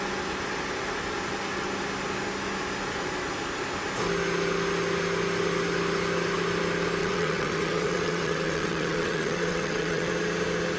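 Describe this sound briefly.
Spindle of a Hardinge VMC-1000-II CNC vertical machining center running with no cut, a steady motor hum and whine.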